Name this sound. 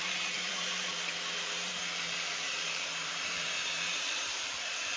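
sheep shears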